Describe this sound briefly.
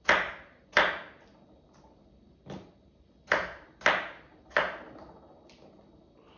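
Kitchen knife cutting tomatoes into quarters on a wooden cutting board, each cut ending in a sharp knock of the blade on the wood. About nine knocks, irregularly spaced.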